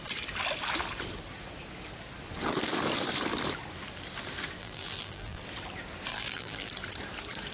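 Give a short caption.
Pond water splashing and sloshing in several bursts as bait is thrown in and hands work in the shallows.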